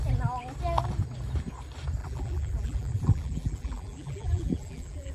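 Footsteps of several people walking on a dirt track, sandals slapping at irregular intervals, over a steady low rumble of wind on the microphone.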